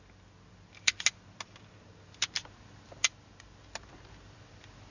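Automatic wire stripper clicking as it grips and strips the ends of several thin power wires: a run of about seven sharp clicks, some in quick pairs, from about a second in to about four seconds in.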